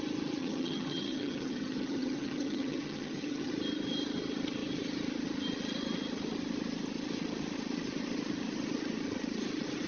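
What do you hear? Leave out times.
Steady low outdoor drone.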